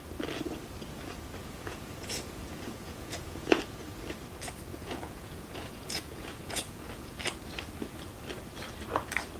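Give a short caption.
Close-up chewing and crunching of a lettuce and perilla-leaf wrap of raw fish and squid, with frequent small clicks.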